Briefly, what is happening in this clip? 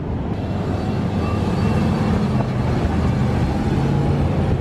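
Full-size camper van's engine running hard under load as the van drives through soft beach sand to build speed and keep from getting stuck, with a steady engine note.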